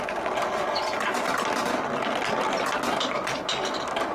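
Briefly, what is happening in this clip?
Several balls rolling and rattling down a TrixTrack marble run and along plastic rain gutters.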